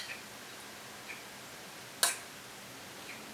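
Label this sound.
spoon and bowl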